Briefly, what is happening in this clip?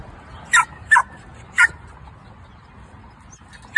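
A small dog giving five short, sharp, high yips.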